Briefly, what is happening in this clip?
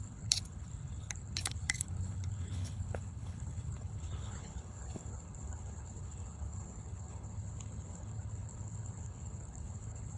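A metal hand digging tool scraping and clicking against stones and gravel in a stony railbed, with dry leaves crackling.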